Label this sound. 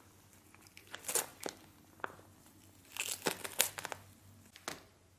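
paper wrapping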